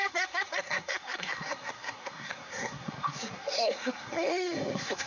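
A toddler laughing in a quick run of giggles, followed near the end by a few longer rising and falling vocal sounds.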